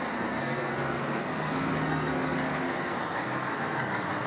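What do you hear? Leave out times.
Heavy diesel trucks running close by.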